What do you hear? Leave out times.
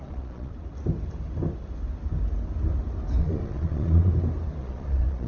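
Movement noise from a person practising tai chi.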